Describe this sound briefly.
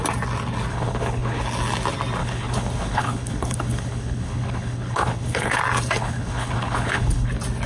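A boxed doll's packaging being handled.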